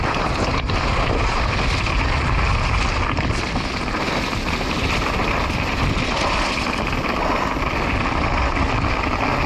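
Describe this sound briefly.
Wind rushing over a GoPro Hero 9 helmet camera's microphone while a mountain bike rattles downhill over loose rocky ground at speed.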